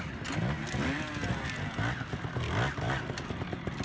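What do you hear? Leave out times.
Trials motorcycle engine worked in short throttle blips.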